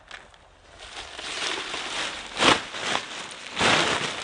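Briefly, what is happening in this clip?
Nylon fabric of a Naturehike Canyon one-person pop-up tent rustling and flapping in surges as it is shaken out and unfurled.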